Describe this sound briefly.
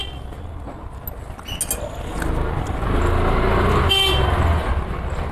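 A motor vehicle passing.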